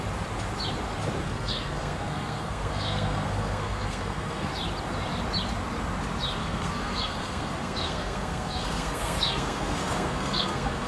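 A small bird calling over and over: short, high chirps that fall in pitch, about one or two a second, over a steady low background noise. A single soft knock near the end.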